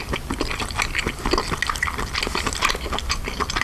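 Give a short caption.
Close-miked chewing of king crab meat coated in Alfredo sauce: wet mouth clicks and smacks with a soft crunch.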